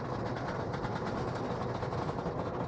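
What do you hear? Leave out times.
Roller coaster ride heard from a seat on the moving train: a steady rumble of the train on the track mixed with wind buffeting the microphone.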